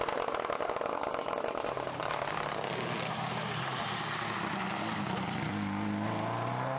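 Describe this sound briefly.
Rally cars passing one after another on a wet asphalt stage, their engines revving hard up through the gears: each climbing note breaks off at a gearshift and starts again lower.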